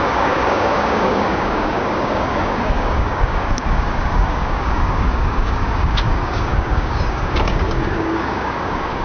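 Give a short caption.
Road traffic passing a tram stop.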